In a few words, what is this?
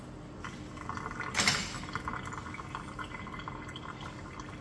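water tap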